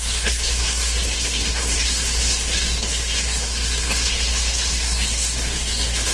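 Pork loin searing in hot oil in an Instant Pot's stainless inner pot on the sauté setting: a steady frying sizzle.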